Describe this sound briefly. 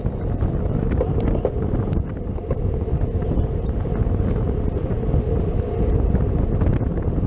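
Steady wind rush over the microphone and road noise from a road bicycle ridden at race speed, with a constant low hum underneath.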